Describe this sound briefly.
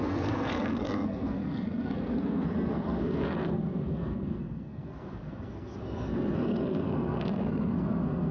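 Delta-wing fighter jet flying a display pass, its engine noise loud and steady.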